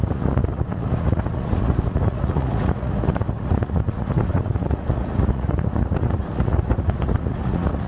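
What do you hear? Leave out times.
Polaris RZR side-by-side running steadily as it drives off-road, its engine noise heavy and low, with wind buffeting the microphone.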